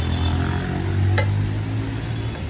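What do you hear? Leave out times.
Metal spatula scraping and tapping on a large flat griddle (tawa) as veg kebab patties are flipped and pressed, with frying sizzle, over steady street traffic.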